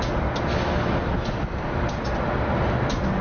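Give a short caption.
GE P32AC-DM Genesis diesel locomotive running as it slowly tows a single Amfleet coach.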